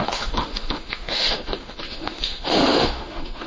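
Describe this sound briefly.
Close-miked slurping and chewing of sweet potato glass noodles in hot and sour soup.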